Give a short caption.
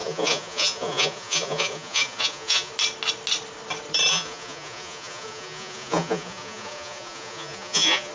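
A metal spatula scrapes and clinks against a pan in quick, irregular strokes as the spice paste is stirred, now fried until its oil separates. One longer, louder scrape comes near the two-thirds mark. After a short pause the clinking resumes. A steady faint hum runs underneath.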